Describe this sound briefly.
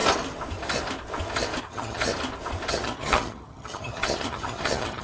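Bolens 1050 garden tractor's engine being cranked by its starter on a weak, jumper-boosted battery without starting.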